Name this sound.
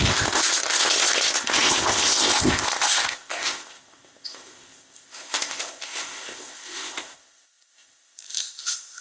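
chip bag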